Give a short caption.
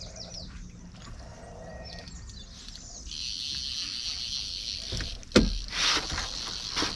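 Knocks on a small fishing boat while a snook is fought on a fly rod.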